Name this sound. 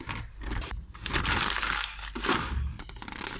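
paper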